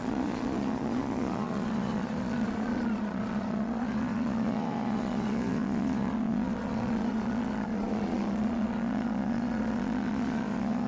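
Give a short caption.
Quad bike (ATV) engine running steadily under load, its revs dipping and picking up again a few times.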